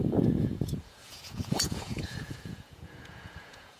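A Wilson Staff DynaPower driver striking a golf ball off the tee: one sharp, short crack of impact about two seconds in.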